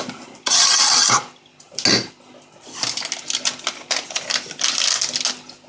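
A metal teaspoon stirring sour cream and sugar in an enamel bowl, clinking and scraping against the bowl in quick, irregular strokes, with one louder clatter about one and a half seconds in.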